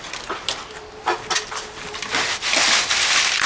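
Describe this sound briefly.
Wet clay-and-straw mix being pressed and rubbed into a cracked straw-clay wall by a gloved hand, the straw crackling and scraping.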